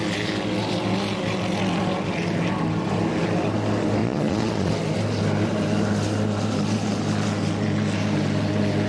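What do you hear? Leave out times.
Racing inboard hydroplane engines of the 2.5-litre class running flat out, a loud steady drone whose pitch shifts slightly as the boats race the course.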